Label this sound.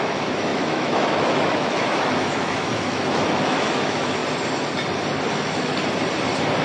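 factory machinery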